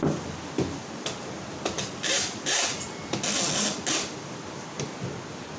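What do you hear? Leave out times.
Objects in a pile of old toys and junk being handled and shifted: scattered knocks and clatters.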